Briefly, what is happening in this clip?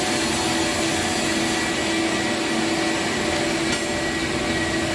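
A steady hum and hiss like a machine running.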